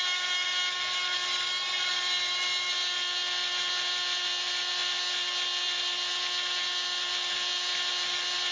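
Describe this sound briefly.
Small Proxxon mains-powered drill spinning a D cutter in a pantograph engraver, milling thin nickel silver sheet: a steady high motor whine with the hiss and rasp of the cutter in the metal.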